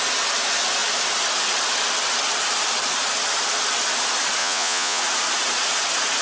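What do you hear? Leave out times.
Combine harvester running steadily: a loud, even hiss with a faint steady engine hum underneath.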